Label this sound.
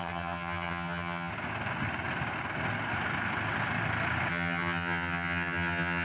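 tractor engine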